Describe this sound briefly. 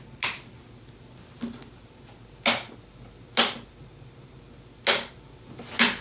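A series of sharp clicks and taps at irregular intervals.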